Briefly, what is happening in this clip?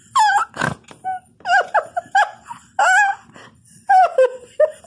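A series of about a dozen short, high-pitched cries, most falling in pitch, coming in quick clusters.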